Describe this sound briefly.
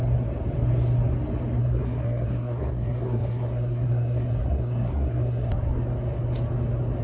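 A steady low hum of background machine or room noise. A few faint light clicks come from small metal and rubber parts being handled.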